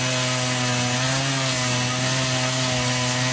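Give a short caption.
Chainsaw on a mobile chainsaw sawmill idling steadily.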